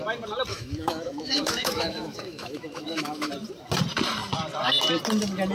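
Voices of players and onlookers across an outdoor court, broken by a few sharp smacks. The loudest smack comes about three and a half seconds in.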